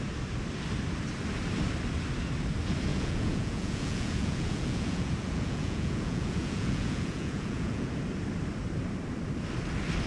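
Wind buffeting the microphone over the steady wash of ocean surf, a constant low rumble with no engine or propeller tone in it.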